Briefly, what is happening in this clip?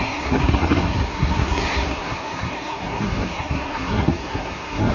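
Moving heritage passenger carriage behind steam locomotive 3801: a steady rumble of wheels on rail with irregular knocks, and wind blowing past the open window.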